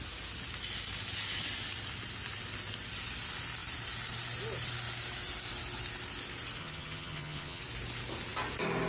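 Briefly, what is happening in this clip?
Chicken drumsticks sizzling on the grates of a gas grill, a steady hiss.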